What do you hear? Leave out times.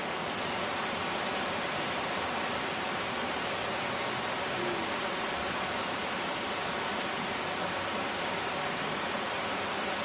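River Dee rushing over rocky rapids: a steady, even rush of water.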